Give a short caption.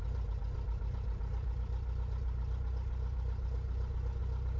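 Cessna 172's piston engine and propeller running steadily at idle, heard from inside the cockpit.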